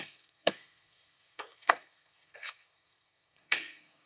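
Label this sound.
chopping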